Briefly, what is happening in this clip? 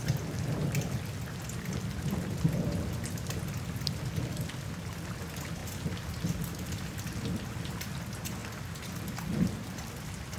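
Rain on a window: light rain with scattered drops ticking against the glass.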